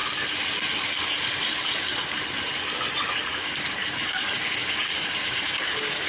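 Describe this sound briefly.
Meat sizzling steadily as it fries in a metal pan over a wood fire, while a metal ladle stirs it, clinking and scraping against the pan a few times.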